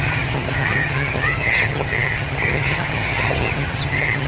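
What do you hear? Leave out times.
Birds calling.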